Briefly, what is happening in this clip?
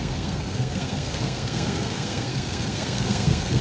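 Very heavy tropical rain pelting a car's roof and windshield, heard from inside the cabin as a steady, dense hiss.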